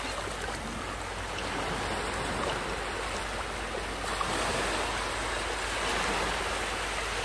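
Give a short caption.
Sea waves washing in: a steady rush of water that swells and eases.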